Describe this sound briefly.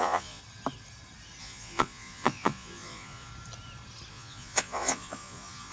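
Metal ladle clinking and knocking against a metal pot of broth with boiled meat, sharp strikes at irregular intervals.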